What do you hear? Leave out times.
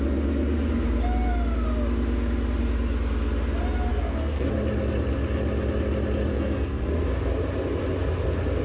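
Ford Mustang GT's V8 engine running steadily just after being started, its note shifting a few times, on the first start after a transmission and clutch swap.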